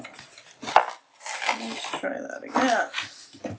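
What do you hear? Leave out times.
Cardstock and a hand-held plastic craft tool being handled on a tabletop.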